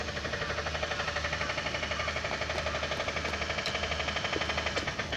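A small motor running with a fast, even throb and a steady low hum, with a few sharp clicks near the end.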